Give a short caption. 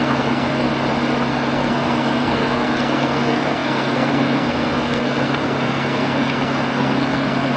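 Cat D9R crawler bulldozer's diesel engine running with a steady drone as its blade pushes stumps and brush.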